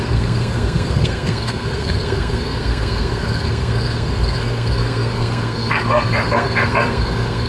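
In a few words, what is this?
air rifle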